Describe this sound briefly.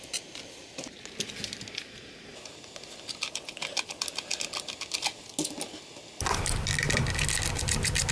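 Light, irregular clicking and ticking of a Phillips screwdriver turning out small screws from a camcorder's plastic bottom cover.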